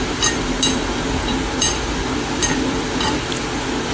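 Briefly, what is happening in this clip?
Metal fork clinking: about eight light, sharp clinks at uneven intervals, each ringing briefly.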